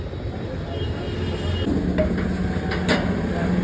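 Steady low rumble of street traffic. A steady low hum joins about halfway through, and a single sharp knock sounds near the end.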